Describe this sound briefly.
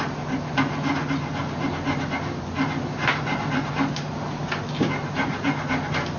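A soft metal bar scraped across the teeth of a file to clean them, in short faint strokes at uneven intervals, over a steady low hum.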